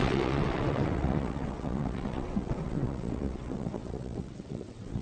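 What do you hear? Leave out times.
Thunderstorm.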